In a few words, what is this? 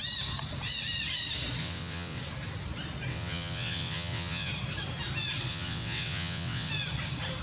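animal calls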